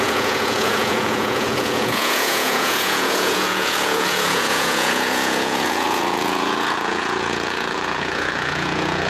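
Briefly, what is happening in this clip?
Top Fuel Harley-Davidson V-twin drag bikes running loud and steady at the starting line, with a few short throttle blips.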